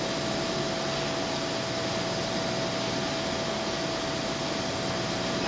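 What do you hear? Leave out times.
Mori Seiki MV Junior CNC vertical machining center running a program: a steady whine over a constant mechanical hum.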